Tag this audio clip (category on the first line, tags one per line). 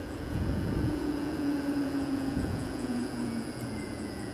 Sound effects > Vehicles
tram
Tampere
vehicle